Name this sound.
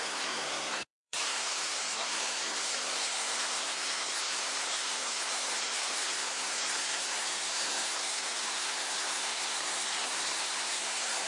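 waterfall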